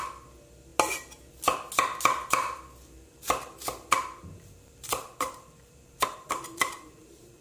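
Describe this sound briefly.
A heavy cleaver chops tomatoes and onions on a thick wooden chopping board: runs of sharp knocks with short pauses between them.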